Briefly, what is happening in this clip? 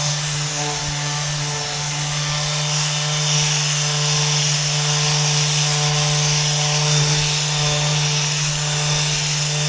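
Handheld rapid release therapy vibration device buzzing steadily as it vibrates very fast against a person's back. It makes a constant low hum with a thin hiss above, slightly muffled by the body.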